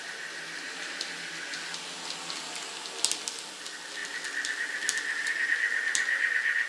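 Two N scale GP30 model diesel locomotives running on the layout track: a steady high-pitched electric motor whine that grows louder about three and a half seconds in and drops away near the end, with a few sharp clicks from the wheels on the track.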